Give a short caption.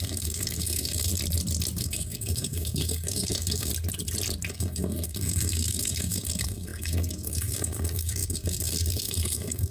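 Kitchen tap running steadily, the stream pouring through a fine stainless-steel mesh sieve of milk kefir grains and splashing into a stainless-steel sink.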